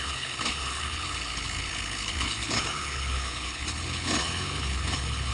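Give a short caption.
Off-road vehicle engine revving up and down over and over while riding across sand, with low wind rumble on the microphone and occasional knocks.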